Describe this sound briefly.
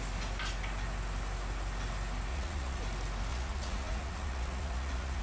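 Fire engine's engine running steadily at the scene with a low, even hum, the pump supplying the hose, with a few faint clicks on top.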